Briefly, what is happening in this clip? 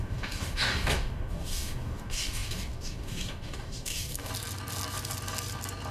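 Soft paper rustling and crinkling in short strokes, later the crinkle of a cigarette rolling paper being rolled between the fingers.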